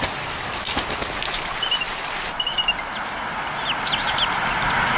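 A few short, high-pitched chirps from bald eagles over a steady background hiss, with a few sharp clicks in the first couple of seconds.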